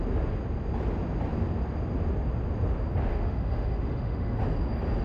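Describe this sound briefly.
Rail vehicle running on steel wheels: a steady loud rumble, with high-pitched wheel squeals that come and go.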